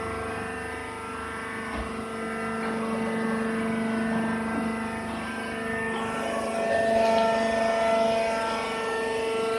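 A rice husk baler machine running, giving a steady mechanical hum with several held tones.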